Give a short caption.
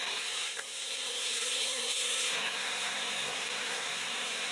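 Ridgid Octane 18V brushless cordless jigsaw sawing through a pressure-treated 2x6 at its highest orbital action and speed, giving a loud, rough cutting sound.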